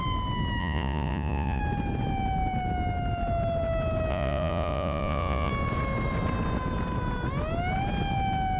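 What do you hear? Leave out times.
Fire truck's mechanical siren winding down in a long, slowly falling wail.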